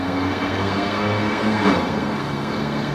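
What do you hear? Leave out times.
City street traffic.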